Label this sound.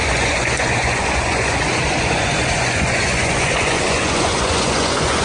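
fountain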